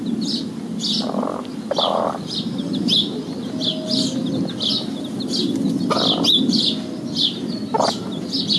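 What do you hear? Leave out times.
Chickens: a hen giving a few soft clucks while chicks peep in rapid, high, short chirps throughout, over a steady low background hum.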